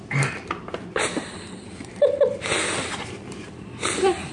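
Disposable diapers rustling and crinkling as they are handled and pushed into a plastic basket, in several short bursts. About two seconds in come two short, loud baby vocal sounds.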